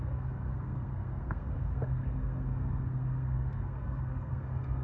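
Steady low hum over a faint haze of background noise, with two faint ticks about one and a half and two seconds in.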